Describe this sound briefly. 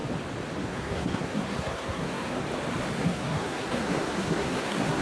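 River water rushing and splashing around a kayak as it runs through shallow rapids, with wind on the microphone.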